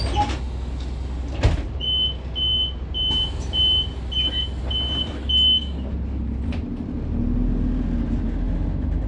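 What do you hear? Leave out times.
Inside a Credo Econell 12 diesel bus: the engine runs with its pitch falling as the bus slows to a stop.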